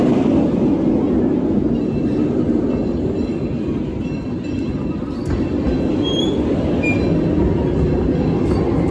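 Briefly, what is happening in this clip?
Open passenger cars of a narrow-gauge steam train rolling past, a steady rumble and clatter of wheels on the rails, with a few faint squeaks and the riders' voices.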